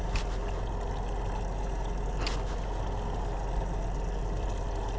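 Steady low hum of a fishing boat's motor running at rest on calm water, with two faint clicks, one near the start and one about halfway through.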